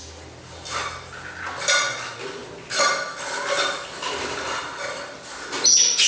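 Baby monkey moving in a plastic basin of bathwater, the water splashing and sloshing in irregular strokes, louder near the end, with faint squeaky calls from the monkey.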